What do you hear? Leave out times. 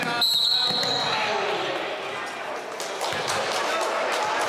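Spectators yelling and cheering in a gym during a high school basketball game, with the ball bouncing on the hardwood court and short high squeaks from sneakers.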